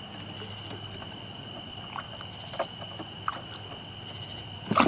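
Crickets singing steadily, an even high-pitched chirring, with a few faint ticks and a short noisy burst near the end.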